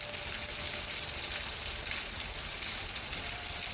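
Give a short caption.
Heavy rain pouring down and splashing on deck boards, a dense, steady patter of drops.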